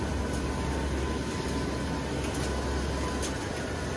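Hurricane hunter aircraft cabin noise: the engines' steady low drone with a thin, steady whine above it and a few faint rattles.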